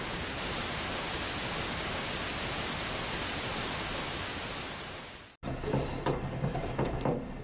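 Steady white-noise hiss like TV static for about five and a half seconds, cutting off suddenly. After that come a few sharp clicks and light scrapes of a screwdriver working the screws out of a microwave oven's sheet-metal cover.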